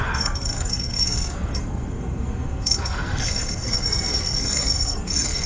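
Fishing reel cranked in two spells, a high gear whine with a rasping under it, as a hooked pink salmon is worked toward the net, over a steady low rumble.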